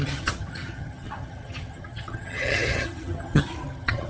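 Soft eating and handling sounds: raw leafy greens rustle briefly near the middle, and a few light clicks and taps come as rice and leaves are picked up by hand from a stainless steel plate, over a low background rumble.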